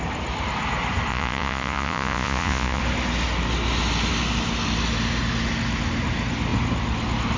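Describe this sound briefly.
Low, steady rumble of road traffic and a distant Taipei Metro C321 train rolling slowly.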